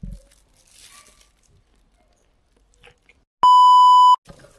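A steady, loud test-tone beep of the kind played over TV colour bars, lasting under a second and cutting off abruptly, used as an edit gag. A few faint soft chewing sounds come before it.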